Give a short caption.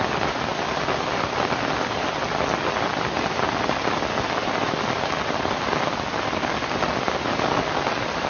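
Rain falling steadily on a thatched roof of dried lontar palm leaves: a dense, even patter with no letup and no thunder.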